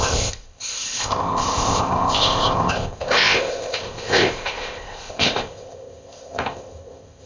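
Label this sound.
airbrush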